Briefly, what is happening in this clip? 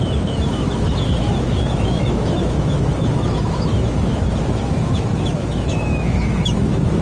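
High-pitched insect trill, steady at times and pulsing at others, over a low background rumble, with a few faint chirps.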